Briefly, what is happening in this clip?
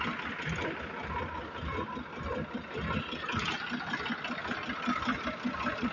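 The diesel engine of a 2017 Sonalika DI 750 tractor running steadily, its firing pulses even throughout.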